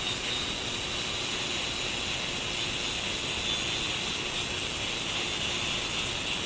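Electric angle grinder running steadily with an abrasive disc pressed on a steel plate, grinding the surface clean before welding: a steady whine over a dense hiss.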